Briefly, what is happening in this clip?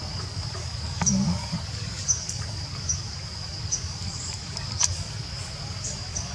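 Outdoor background sound.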